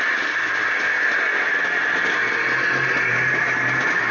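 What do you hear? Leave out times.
A snowmobile engine running steadily nearby with a loud, high whine.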